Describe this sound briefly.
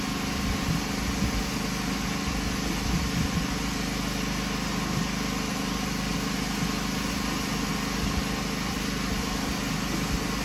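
A small engine running steadily at a constant speed, with occasional soft knocks.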